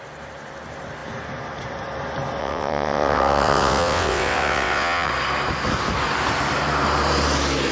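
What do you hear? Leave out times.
Road traffic.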